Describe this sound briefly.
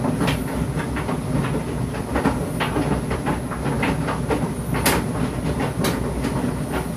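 Electrolux tumble dryer running, with a steady low hum from the motor and turning drum. Irregular clicks and light knocks come from the clothes tumbling inside, and a faint steady high whine sits above it all.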